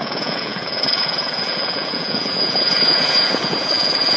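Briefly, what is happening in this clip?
Sikorsky S-64 Air-Crane helicopter approaching.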